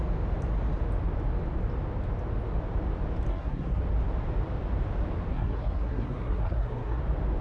Rue Marie Curie, Esch-sur-Alzette, Luxemburg - river Alzette tube drone
River Alzette flows in a tube under most parts ot town, since the 1910s. At this point it comes to view, in a concrete canal. Water flow is mostly inaudible, but an immense drone streams out of that canal, maybe traffic and industrial noise from the other side of the city.
(Sony PCM D50, Primo EM272)
Canton Esch-sur-Alzette, Lëtzebuerg, 11 May, 18:10